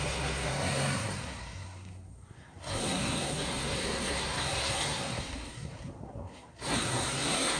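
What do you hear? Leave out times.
Corded handheld electric power tool working into a plastered wall, its motor running at a steady pitch in three runs.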